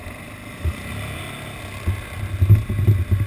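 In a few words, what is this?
ATV engine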